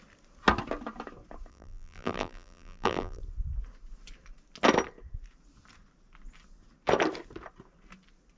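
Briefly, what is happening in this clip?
Stones and concrete blocks knocking and clinking as they are handled and set during block-wall building.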